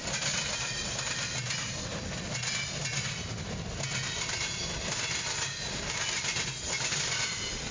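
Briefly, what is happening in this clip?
Mixed freight cars of a passing freight train rolling by: a steady rumble of steel wheels on rail, with repeated sharp clacks as the wheels cross the diamond crossing.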